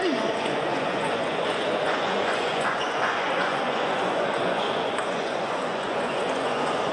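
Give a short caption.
Many small, sharp clicks of celluloid-type table tennis balls hitting bats and tables at several tables at once, over a steady hubbub of voices.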